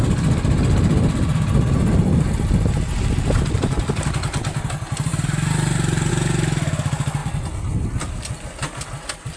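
Motorcycle engine running while riding, with wind buffeting the microphone. Near the end it slows and drops to a steady idle with evenly spaced low pulses.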